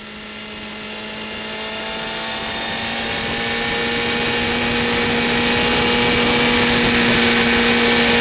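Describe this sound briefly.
Steady drone of a vehicle engine at cruising speed, with a low hum and a few steady tones above it, fading in from silence and growing steadily louder.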